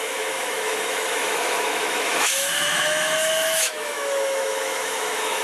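Rowenta bagless canister vacuum cleaner running at full power: a steady motor whine over rushing air. About two and a half seconds in, the whine rises slightly and the hiss grows louder for about a second and a half, then both settle back to the steady run.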